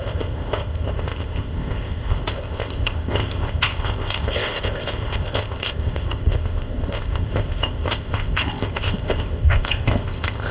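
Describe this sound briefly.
Close-up chewing and crunching of a lettuce wrap filled with crunchy Wai Wai noodle chaat.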